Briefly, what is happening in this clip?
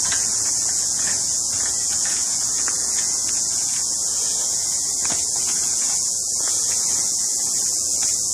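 Steady, high-pitched insect chorus with no change in level, filling the background.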